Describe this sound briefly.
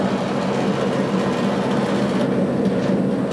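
Woodmaster thickness planer with a helical cutterhead running steadily under load.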